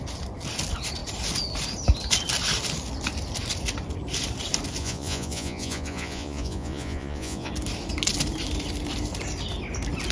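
Light patter of footsteps and paws on grass and paving as small dogs play, with one sharp knock about one and a half seconds in and faint bird chirps.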